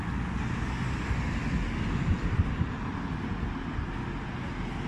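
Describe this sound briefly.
City street traffic: a steady wash of car engines and tyre noise.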